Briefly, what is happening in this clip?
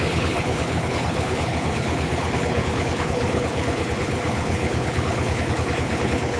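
Large band sawmill running.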